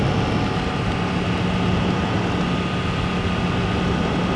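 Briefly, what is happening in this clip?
Yamaha MT-10's crossplane inline-four, breathing through an Akrapovic exhaust, running steadily as the motorcycle cruises.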